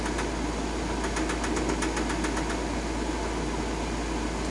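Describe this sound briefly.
Steady hum and rush of forced air from a ventilation system, with a few faint clicks scattered through it.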